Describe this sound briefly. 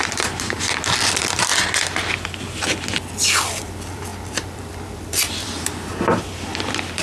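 Clear plastic cookie bags crinkling and crackling in irregular bursts as they are handled, folded shut and sealed, with washi tape being torn and pressed down.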